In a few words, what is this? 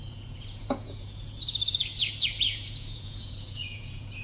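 bird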